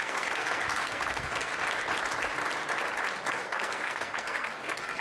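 An audience applauding: many hands clapping, starting suddenly and easing off just before the end.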